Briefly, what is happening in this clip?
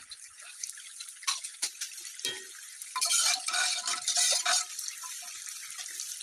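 Lentil dal cooking in an open pressure cooker: a steady watery hiss and bubbling.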